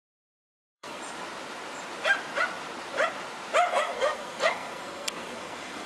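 A dog, trapped down in a ravine, barking in a string of about seven short barks, starting about a second in.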